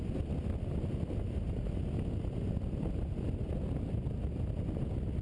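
Steady, loud rush of wind buffeting and road rumble from a KTM 990 motorcycle cruising at highway speed, its V-twin engine running underneath, heard through an on-bike camera microphone.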